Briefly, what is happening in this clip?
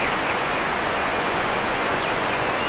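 Trail-camera outdoor ambience: a steady hiss with a constant high whine.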